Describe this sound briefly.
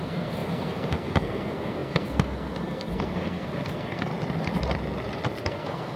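N-gauge model C57 steam locomotive running on the layout track: a steady motor and wheel rumble with many irregular sharp clicks from the wheels on the rails, heard close up from a camera riding on the track just ahead of it.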